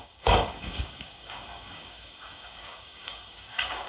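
Chalk tapping sharply on a blackboard two or three times in the first second as a word is finished off with a dot, then near quiet with a couple of faint ticks near the end.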